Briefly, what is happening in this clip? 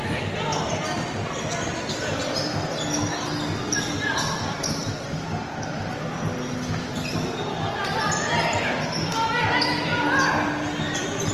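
Echoing ambience of a futsal match in an indoor hall: players and spectators calling and shouting, with the ball being kicked and bouncing on the court floor.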